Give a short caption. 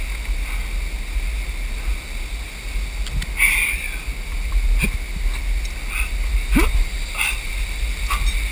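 Steady low rumble of wind and handling noise on a head-mounted action camera, under a steady high hiss.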